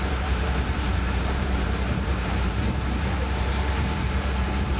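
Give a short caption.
Park toy train running, heard from aboard.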